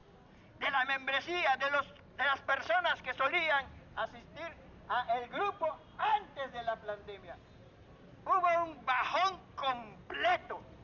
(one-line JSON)
{"title": "por calle 65 y, C., Centro, Mérida, Yuc., Mexique - Merida - le prédicateur", "date": "2021-10-24 11:00:00", "description": "Merida - Mexique\nLe prédicateur", "latitude": "20.96", "longitude": "-89.62", "altitude": "13", "timezone": "America/Merida"}